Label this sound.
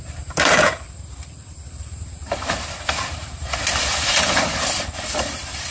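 bamboo poles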